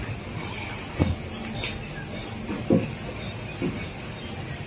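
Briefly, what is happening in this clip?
A few scattered light knocks and clicks as hands handle a metal bar clamp and wooden planks on the workbench, over a faint steady background hum.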